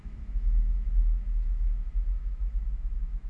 Utena, Lithuania, inside big rainwater pipe
during the reconstruction of one of the main streets they have changed all communications under the street and installed big rainwater pipe. could not resist to get into the pipe and record the chtonic sounds. four channels: two omni mics and two contact ones.